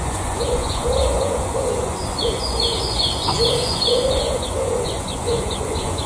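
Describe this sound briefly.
A pigeon cooing in a run of soft, low notes, with a small songbird chirping rapidly and high above it.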